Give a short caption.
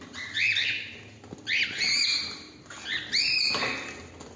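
Several cockatiels calling.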